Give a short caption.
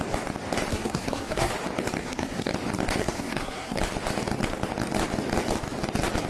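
Firecrackers going off on the ground in a dense, rapid string of bangs and crackles with no pause, loud throughout.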